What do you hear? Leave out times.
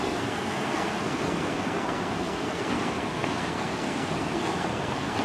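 Ocean surf breaking on the shore: a steady rushing hiss of wave wash, with no separate crashes standing out.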